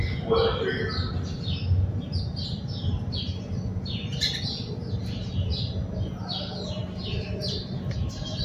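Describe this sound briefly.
House sparrows chirping.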